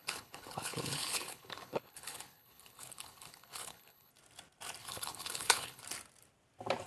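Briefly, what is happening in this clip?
Thin plastic bag crinkling and tearing as it is handled and cut open to free a phone casing. The rustling comes in irregular spells with short pauses between them.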